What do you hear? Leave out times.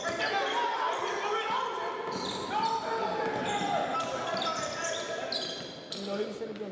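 Basketball game on a hardwood court: the ball bouncing with players running, and players and coaches calling out, all echoing in a large, mostly empty gym.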